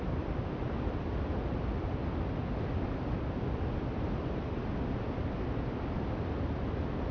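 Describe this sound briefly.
A tall waterfall with a drop of about ninety feet pouring steadily: an even rushing wash of falling water with no breaks or changes.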